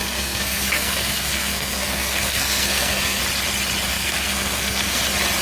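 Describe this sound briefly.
Karaage chicken deep-frying in oil in a pan over a charcoal shichirin.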